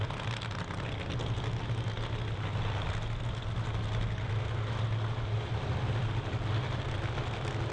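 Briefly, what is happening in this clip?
Nitro drag racing engines of a funny car and an altered running at idle with a steady low drone.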